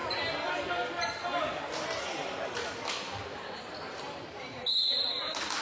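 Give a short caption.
Gym sounds at a basketball game: a basketball bouncing on the hardwood floor among crowd voices.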